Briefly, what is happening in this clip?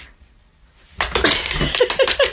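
A person laughing in three bouts of quick, pulsing laughs, with short quiet gaps between them.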